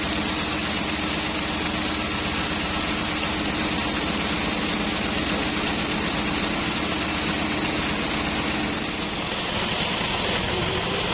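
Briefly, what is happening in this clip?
Sawmill band saw running steadily.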